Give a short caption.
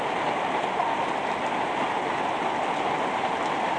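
Heavy rain pouring down in a sudden shower, a loud, steady, even hiss with no letup.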